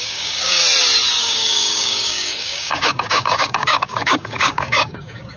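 Shaving and rasping a wooden cricket bat blade by hand: a long steady hiss with a falling whine in it for nearly three seconds, then about ten quick rasping strokes, some five a second.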